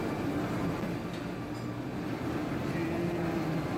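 Steady background din of a busy buffet dining room, with indistinct voices and no clear words.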